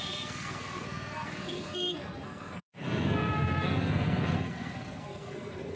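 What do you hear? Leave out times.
Road noise from inside a moving open-sided auto-rickshaw: a steady low rumble, with short horn toots from traffic.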